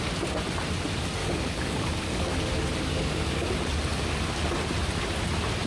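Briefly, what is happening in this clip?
Steady rain falling, with a few drip clicks. Under it a faint distant horn sounds several notes at once.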